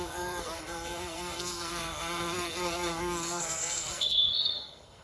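A bee buzzing in flight close by, a steady drone whose pitch wavers up and down. It cuts off suddenly about four and a half seconds in, and a brief high chirp follows.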